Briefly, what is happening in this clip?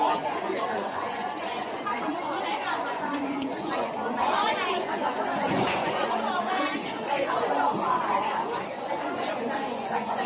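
Busy restaurant dining hall full of diners talking at once: a steady babble of overlapping voices with no single speaker standing out.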